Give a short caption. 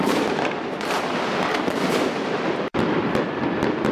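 Many fireworks going off at once across a town: a dense, continuous crackle of bangs and pops from rockets and bursting shells, with no pause.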